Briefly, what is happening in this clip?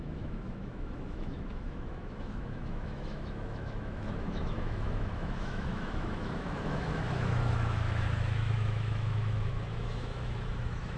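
Street traffic.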